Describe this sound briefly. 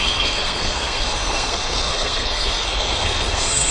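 Small caged finches, such as canaries and zebra finches, giving short, high chirps scattered through the whole stretch over a steady background hiss.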